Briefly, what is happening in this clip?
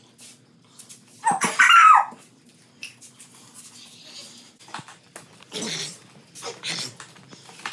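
A boy's short vocal sounds in scattered bursts.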